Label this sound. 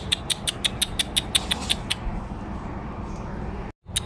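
clicking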